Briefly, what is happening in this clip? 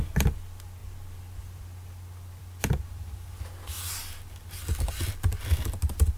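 Computer mouse clicks and keyboard keystrokes: scattered single clicks.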